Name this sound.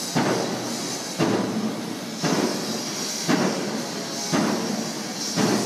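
pile driver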